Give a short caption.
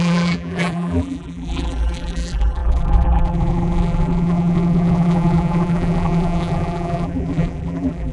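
1934 Lagonda M45 tourer's Meadows straight-six running under load on the road, a steady deep engine note that slowly rises in pitch.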